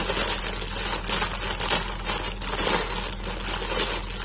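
Clear plastic gift bag printed with Christmas trees crinkling and rustling as it is handled, shaken and opened by hand, with irregular crackles throughout.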